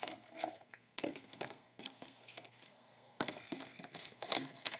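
A toddler's hands tapping and rubbing on a plastic high-chair tray: scattered light taps and knocks, busiest in the last second and a half.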